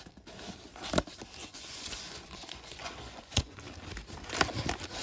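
Cardboard box being handled: the cardboard rubbing and scraping, with several sharp knocks, the clearest about a second in, one in the middle and a few more near the end.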